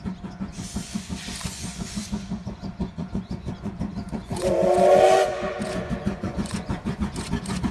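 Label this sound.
steam train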